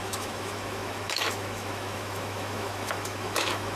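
Steady hum and fan noise of a repair workbench, with three short handling clicks and crinkles at the bench, the loudest about a second in and two more near the end.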